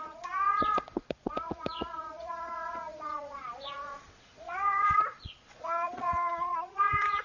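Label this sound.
child singing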